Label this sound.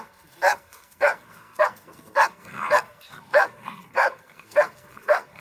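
dog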